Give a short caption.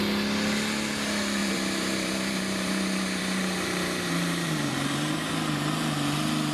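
John Deere Pro Farm pulling tractor's turbocharged diesel at full throttle dragging the sled, its engine speed rising and falling with a high turbo whistle.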